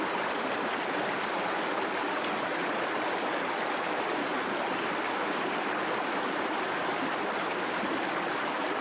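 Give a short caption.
Shallow rocky stream babbling over stones: a steady, unbroken rush of running water.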